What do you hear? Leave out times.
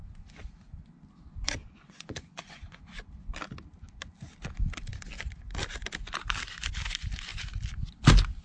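Camp food preparation at a stainless steel pot.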